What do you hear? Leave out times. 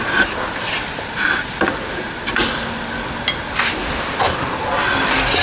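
Front-loading washing machine door being handled: a few light clicks and knocks.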